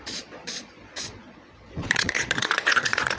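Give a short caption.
Masking tape being pulled off the roll.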